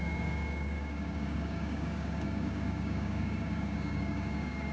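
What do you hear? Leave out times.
Tefal ActiFry 2-in-1 air fryer: a few short beeps from its control buttons.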